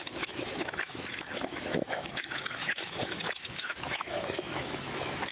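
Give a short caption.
Close-up chewing and lip-smacking of a person eating charcoal-grilled fish and chili sauce by hand: a dense, unbroken run of wet, crackly mouth noises.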